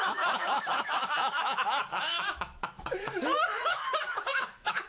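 Several men laughing together, overlapping. The laughter comes in waves and dies down near the end.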